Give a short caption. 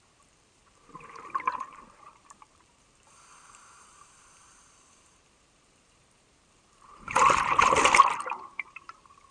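Scuba diver breathing through an open-circuit regulator.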